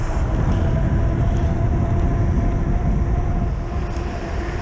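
Wind rushing over the microphone and a steady hum of a mountain bike's tyres on tarmac, descending a road at about 24 mph.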